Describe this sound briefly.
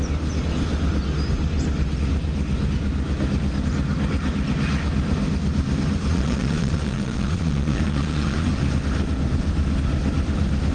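EMD GP38-2 diesel locomotive with its two-stroke V16 engine running steadily as it approaches and passes close by, leading a freight train.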